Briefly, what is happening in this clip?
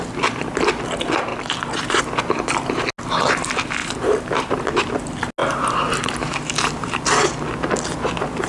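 Close-miked eating: crunchy bites into burgers and fried food, with chewing in between. The sound breaks off abruptly several times and starts again.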